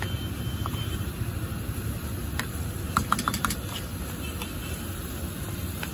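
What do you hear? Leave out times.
Metal spatula scraping and tapping against a steel frying pan as a vegetable, bread and cheese filling is stir-fried over a gas burner.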